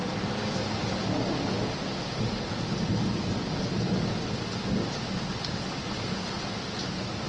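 Steady rain falling, with a low rumble of distant thunder swelling and fading beneath it.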